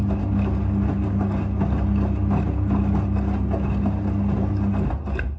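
Front-loading washing machine's drum motor running with a steady hum while wet laundry tumbles, with scattered light clicks. The hum stops about four and a half seconds in, followed by a single sharp click as the drum comes to rest.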